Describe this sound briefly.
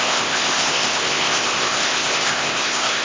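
Rain.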